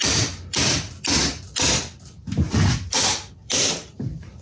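A heavy mallet repeatedly striking a steel shaft held in a bench vise, about two blows a second, driving the shaft into a press-fit gear. Each blow is a sharp knock with a brief metallic ring.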